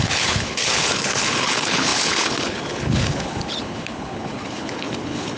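Handling noise as the camera is moved: a low rumble near the start, then rustling and small clicks, and a soft thud about three seconds in. Quieter outdoor background follows.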